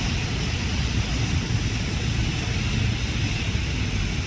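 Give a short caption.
Green smoke stick burning with a steady hiss, over the low rumble of wind on the microphone and traffic.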